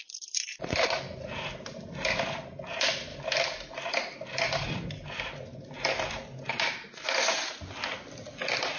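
Small battery-powered automatic cat toy starting up about half a second in: its motor hums steadily while plastic balls rattle and click irregularly around the plastic track.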